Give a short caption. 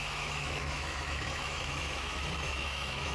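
Power sanders running steadily against a boat's hull bottom, over a constant low engine-like hum.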